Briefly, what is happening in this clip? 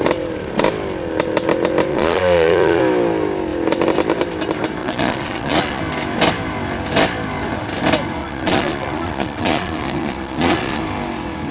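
Yamaha 350 two-stroke dirt bike engine running and being revved repeatedly, its pitch rising and falling with each blip of the throttle, with frequent sharp cracks from the exhaust.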